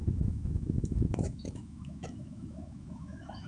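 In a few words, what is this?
surf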